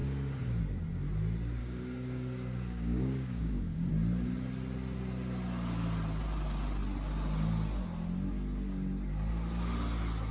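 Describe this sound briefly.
Honda Civic EK hatchback's four-cylinder engine running while parked and being revved, its pitch rising and falling several times as the throttle is blipped.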